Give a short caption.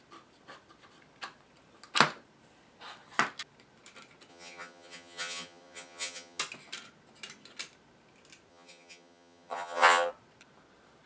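Hand tools and small metal hardware clinking and scraping on a workbench as screws are worked loose with a screwdriver and tube sockets are taken off a radio's socket panel. Scattered sharp clicks and taps.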